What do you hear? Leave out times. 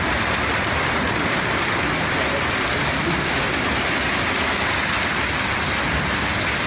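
Haitian XL200 rollover car wash machine washing a car.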